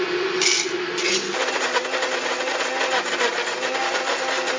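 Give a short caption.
Electric coffee grinder running steadily with a whirring hum and rapid fine ticking.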